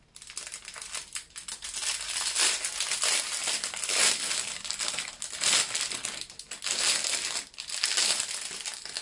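Clear plastic packaging crinkling and rustling in irregular bursts as hands open and unroll a plastic sleeve of bagged diamond-painting drills.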